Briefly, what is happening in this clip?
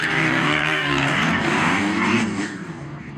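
Several motocross dirt bike engines revving hard, their pitch climbing and dropping with each throttle change and gear shift.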